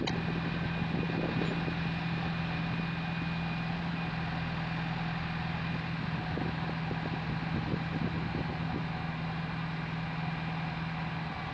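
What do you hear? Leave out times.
Heavy diesel engines of a mobile crane and a truck running steadily at one constant pitch.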